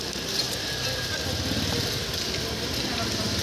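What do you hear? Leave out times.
Low, steady engine hum over outdoor street noise, growing gradually louder.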